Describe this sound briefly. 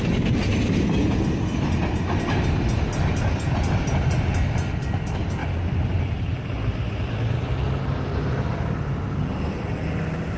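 Tail end of a freight train of covered hopper cars rolling past.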